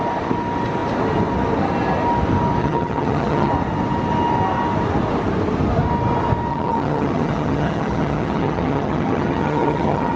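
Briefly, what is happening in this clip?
Electric trains running at speed, a WAP-7 electric locomotive sounding its horn in repeated blasts over the running noise.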